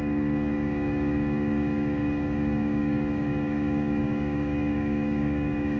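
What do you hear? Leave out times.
Airbus A320 cabin noise in flight: the steady rush of airflow with the engines' constant droning hum, a stack of steady tones over a low rumble.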